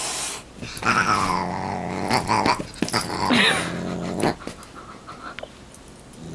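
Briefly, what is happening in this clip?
A dog growling low and steadily in a play-fight with a cat, in several stretches.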